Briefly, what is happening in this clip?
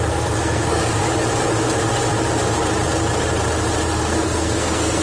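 Tractor-driven threshing machine running steadily at working speed: the old Fiat 480 tractor's engine turning the thresher's drum through a belt, a constant low engine hum under a dense whir from the spinning drum and pulleys.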